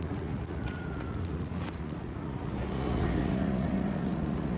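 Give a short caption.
City street traffic: car and motor scooter engines running and passing, a steady low engine hum.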